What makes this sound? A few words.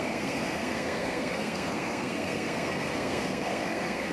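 gas torch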